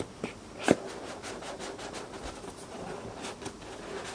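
Small cardboard box and its paper sleeve being handled on a work mat: soft rubbing and rustling with a few light taps, one sharper tap about a second in.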